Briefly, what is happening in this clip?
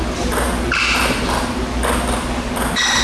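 Table tennis ball being hit back and forth in a rally.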